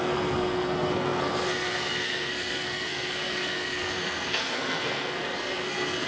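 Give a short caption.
CNC router's 9 kW HSD spindle running at high speed with its bit cutting a wooden board: a steady loud whine over a rushing cutting noise, the tone shifting a few times as the cut goes on.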